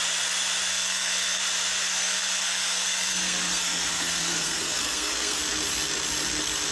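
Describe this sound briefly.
Handheld angle grinder starts up and grinds the point on a steel rod held in a bench vise, with a steady whine.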